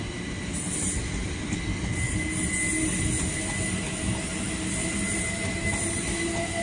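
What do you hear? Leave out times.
Electric multiple-unit trains moving through a station: rumble with a steady high tone and a slowly rising motor whine.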